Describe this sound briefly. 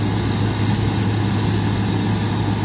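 Hitachi crawler excavator's diesel engine running steadily while it digs, its note swelling and easing slightly with the load, with a few faint knocks.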